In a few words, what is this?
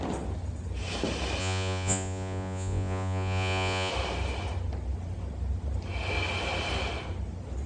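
breathing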